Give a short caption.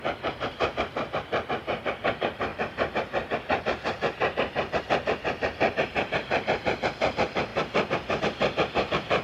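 Southern Railway Q class 0-6-0 steam locomotive working a goods train, its exhaust chuffing in a rapid, even beat with steam hiss, growing louder as it draws nearer.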